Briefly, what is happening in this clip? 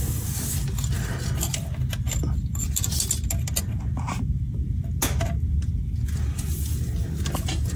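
Hand tools working a small nut free. There are light, irregular metallic clicks, taps and scrapes.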